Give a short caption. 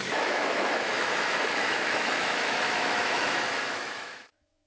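ATV engines running under heavy wind rush on a helmet-mounted camera's microphone.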